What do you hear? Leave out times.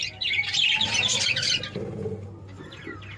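Budgerigars chattering and chirping in short, irregular high-pitched bursts.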